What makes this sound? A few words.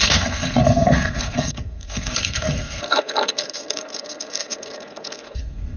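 shovel blade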